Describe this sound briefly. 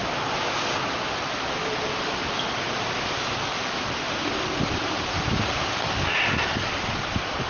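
Steady rushing noise, even and unbroken, with faint voices in the background.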